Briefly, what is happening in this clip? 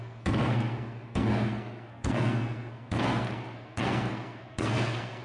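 Horror film score.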